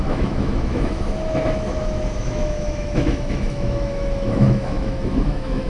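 Tokyo Metro 08 series electric train heard from inside a car: steady wheel and track rumble with rail-joint clicks every second or so. A faint whine from the Mitsubishi IGBT inverter traction motors falls slowly in pitch as the train slows.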